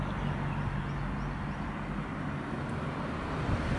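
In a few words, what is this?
vehicle engine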